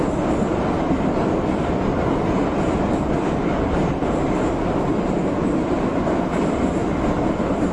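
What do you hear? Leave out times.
81-717/714 metro train running at speed through a tunnel, heard from inside a car: a loud, steady rumble of wheels on rail.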